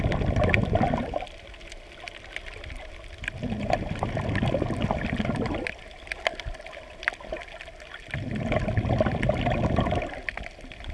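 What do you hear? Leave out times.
Underwater sound heard through a waterproof GoPro housing held just below the sea surface.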